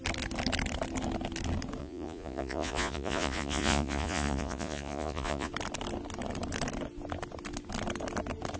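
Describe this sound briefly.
Close-miked ASMR tapping and crackling: dense, rapid, irregular clicks from a round skin-care container handled and tapped right at the microphone.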